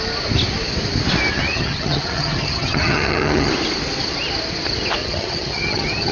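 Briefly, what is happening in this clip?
Outdoor morning ambience: a steady high-pitched insect drone, with scattered short bird chirps over it.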